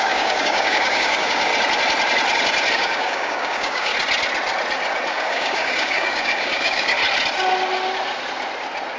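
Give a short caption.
Class 47 diesel-electric locomotive passing close by and moving away.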